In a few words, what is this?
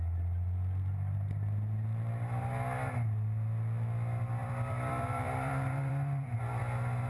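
motorcycle engine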